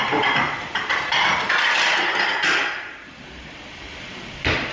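Utensils clattering in a kitchen drawer as it is rummaged through for the first few seconds. The drawer is then pushed shut with a single sharp knock near the end.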